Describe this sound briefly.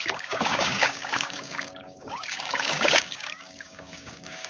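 Water splashing in irregular surges as a hooked school mackerel thrashes at the surface beside a kayak.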